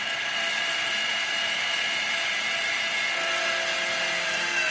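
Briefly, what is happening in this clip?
TOS FN20 milling machine dry face-milling a small part with a face mill: a steady whine of several tones over a hiss.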